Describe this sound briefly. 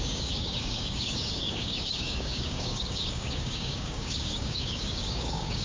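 A continuous chorus of many small birds chirping, over a steady low rumble.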